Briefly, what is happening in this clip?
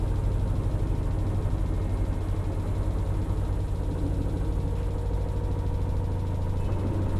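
LG FHT1208SWL direct-drive front-load washing machine tumbling laundry in its rinse cycle: a steady motor hum and low rumble. A faint whine slowly rises in pitch.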